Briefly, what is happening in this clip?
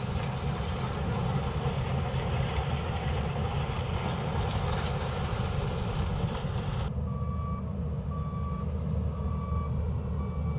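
Case IH sugarcane harvester's diesel engine and cutting gear running with a tractor alongside.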